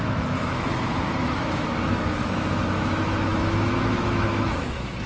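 Jeep Wrangler's engine working under load as it crawls up a steep, rutted dirt climb, the revs held and creeping up slightly, then easing off about four and a half seconds in.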